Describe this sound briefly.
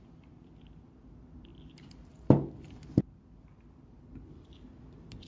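Gel polish bottles being handled on a desk, with light clicks and taps throughout.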